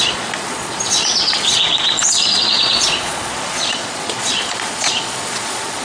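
A songbird sings a rapid trill of high repeated notes for about two seconds, stepping down in pitch partway through, with a few short high chirps before and after it.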